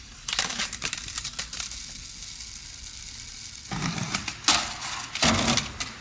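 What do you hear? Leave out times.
Skateboard grinding along a low metal rail, a rough scraping noise.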